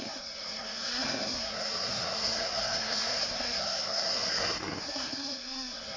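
Whine of a THuG 220 FPV racing quadcopter's electric motors and propellers, heard from on board, rising and falling in pitch with the throttle as it banks and dives. Two brief rushes of noise cut across it, near the start and about four and a half seconds in.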